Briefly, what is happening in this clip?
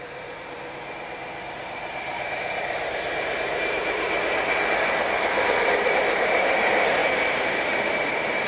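DRS Class 57 diesel locomotive 57003 approaching under power and passing.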